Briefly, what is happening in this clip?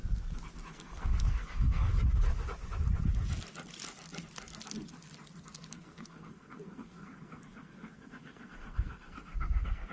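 A dog panting in several short bouts close to the microphone.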